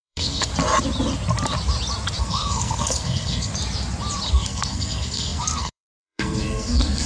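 Outdoor yard ambience with short chirping bird calls and light rustling. The sound drops out completely twice for about half a second, once at the start and once about five and a half seconds in.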